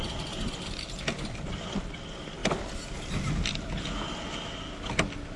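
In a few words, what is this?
wind noise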